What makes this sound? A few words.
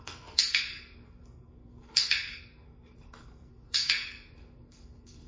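clicker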